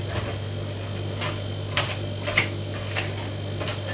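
Light, irregular clicks of tongs against a metal wire grill rack as chicken wings are lifted and turned over, with a low steady hum underneath.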